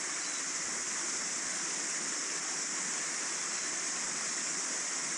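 Steady rush of a small stream's flowing water: an even hiss with no breaks or separate sounds.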